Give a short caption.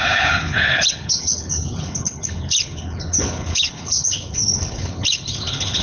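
Crimson sunbird (kolibri sepah raja) singing.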